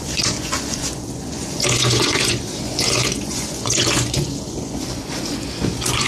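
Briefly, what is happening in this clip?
Coconut milk pouring and splashing into a plastic container in repeated spurts as blended grated coconut is squeezed by hand through a metal sieve.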